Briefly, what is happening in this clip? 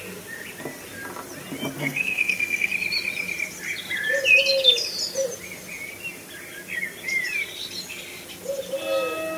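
Evening birdsong: several songbirds chirping and whistling in short, varied phrases, over a low call repeated in a series of soft cooing notes.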